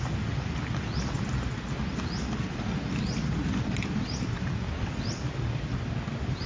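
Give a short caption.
A pig snuffling and chewing on cut grass, a steady rough crackle.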